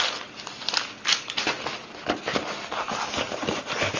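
Crumpled brown packing paper crinkling and rustling as it is pulled out and handled along with a cardboard shipping box, in irregular bursts of crackle with small knocks.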